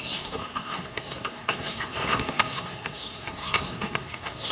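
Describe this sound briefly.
Scattered light clicks and taps from a plastic engine valve cover and its rubber gasket being handled as the gasket is pressed into its groove, with birds chirping in the background.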